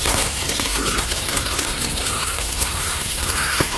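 Steady outdoor background hiss with a low hum, faint distant voices and a couple of soft knocks.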